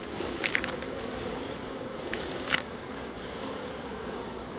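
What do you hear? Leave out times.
Honeybees buzzing steadily around an opened hive and a frame of brood.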